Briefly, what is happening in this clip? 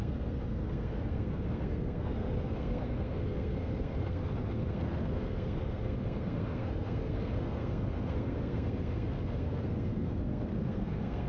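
Yamaha MT-07's parallel-twin engine running at a steady cruise, buried in heavy wind rush on the microphone.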